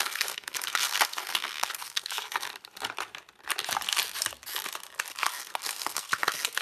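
Thin clear plastic blister packaging crinkling and crackling as hands pull a small doll out of it and crumple the plastic, a dense run of crackles that eases briefly about two and a half seconds in.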